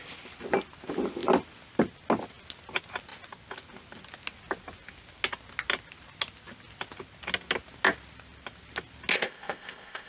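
Irregular metallic clicks and light knocks of the bar nuts being threaded onto a Black Max chainsaw's bar studs by hand and a screwdriver handled against the saw's side cover, with a cluster of louder knocks about a second in.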